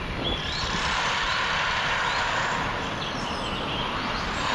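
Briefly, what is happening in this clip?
Small birds chirping and calling over a low hum of outdoor background noise.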